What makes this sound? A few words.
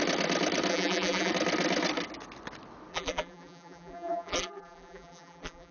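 sewing machine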